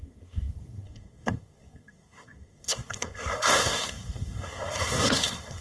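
A wet fishing net being hauled in over the side of a small outrigger boat: a single knock about one and a half seconds in, then a long spell of water splashing and sloshing as the mesh comes up out of the sea, loudest near the end.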